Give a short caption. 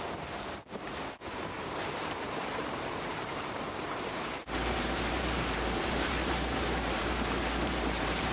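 Wind buffeting the microphone over rushing, lapping water, with a faint steady hum underneath.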